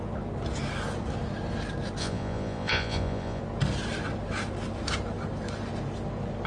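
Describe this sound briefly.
Bristle paintbrush scraping and dabbing over a bare metal plate, pushing off paint that has softened and wrinkled under stripper, with a few sharp knocks.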